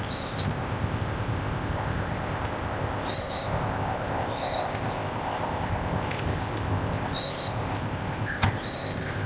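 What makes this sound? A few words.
bird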